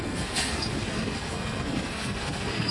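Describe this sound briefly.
Loaded covered hopper cars of a freight grain train rolling past: a steady rumble of wheels on rail.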